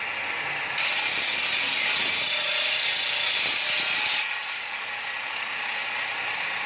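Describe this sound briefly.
Bench-mounted circular table saw ripping wooden boards.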